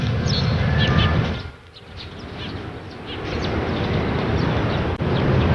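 Outdoor ambience: small birds chirping in short, scattered calls over a low, steady rumble. The rumble dips briefly about one and a half seconds in.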